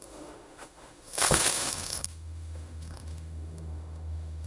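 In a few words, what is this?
handling noise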